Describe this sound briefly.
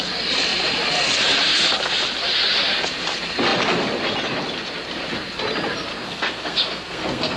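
Rail yard train sounds: scattered clanks and rumble.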